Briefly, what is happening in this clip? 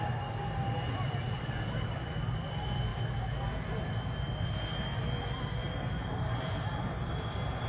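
Jet engine of a jet-powered monster fire truck, spooling up.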